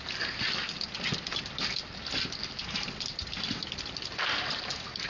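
Small campfire crackling, irregular sharp pops and snaps with one louder crack about two-thirds of the way through.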